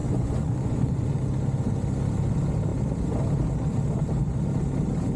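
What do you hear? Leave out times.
A motor vehicle's engine running at a steady pace: a low, even drone that does not rise or fall.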